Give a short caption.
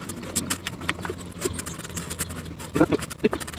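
Brooms sweeping a paved driveway: faint, irregular scratching strokes of bristles on the pavement.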